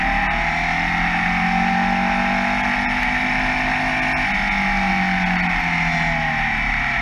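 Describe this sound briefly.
Formula Vee racing car's air-cooled Volkswagen flat-four engine under hard running, heard onboard, its pitch rising and falling as the car accelerates and slows for corners.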